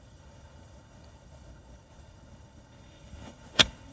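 Golf wedge striking a ball on a fairway: one sharp, crisp impact near the end, after quiet outdoor background.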